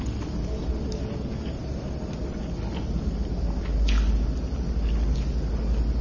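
Close-miked hand-eating sounds: fingers working and squeezing rice on a paper wrapping, with chewing and a few short, soft clicks and smacks. A faint steady high-pitched whine runs underneath.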